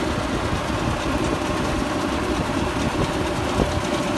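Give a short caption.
Engine of the farm machine turning a manure compost windrow, running steadily without letting up, with a few short knocks.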